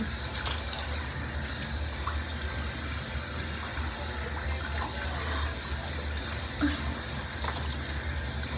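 Water running steadily from a bathroom tap, with a few faint small knocks of handling.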